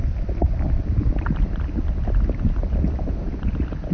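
Water heard through a microphone held under the surface: a muffled low rumble with many small clicks and knocks, the higher sounds cut away.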